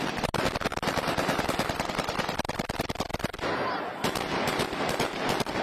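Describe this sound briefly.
Heavy celebratory gunfire: automatic weapons fired into the air in rapid, overlapping bursts, the shots running on almost without a break.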